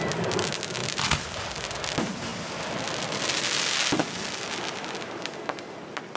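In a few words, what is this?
fireworks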